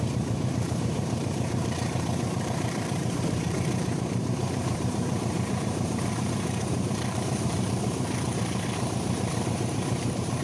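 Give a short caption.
Matarmaja passenger train running along the line, a steady, loud rumble of wheels on the rails heard from a coach window.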